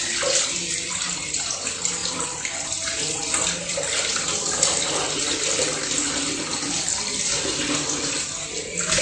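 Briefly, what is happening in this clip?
Kitchen tap running into a stainless steel sink, water splashing as hands rinse pieces of cut fish under the stream.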